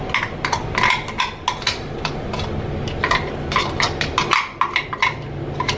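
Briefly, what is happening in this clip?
Kitchen clatter: bowls, dishes and utensils clinking and knocking on a stainless-steel counter in many short, sharp taps.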